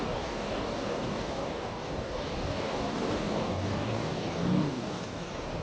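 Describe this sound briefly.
Surf breaking and wind buffeting the microphone.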